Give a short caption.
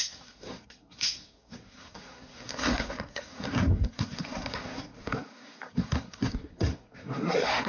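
Suitcase packing: fabric packing cubes rustling and thumping as they are set into a suitcase and pressed down by hand, with scattered knocks.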